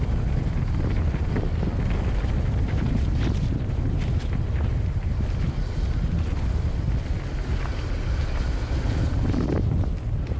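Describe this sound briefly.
Mountain bike riding down a dirt trail: wind buffeting the camera microphone over a constant rumble of tyres and frame, with sharp knocks and rattles from bumps.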